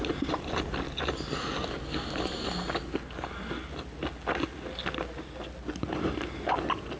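A person chewing a mouthful of food close to the microphone: irregular short wet mouth clicks, a few louder ones about four and a half and six and a half seconds in.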